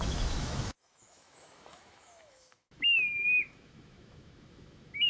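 Black-bellied plover giving two loud, drawn-out whistled calls about two seconds apart, each rising into a long, nearly level note. Before them, a steady rushing noise cuts off about half a second in.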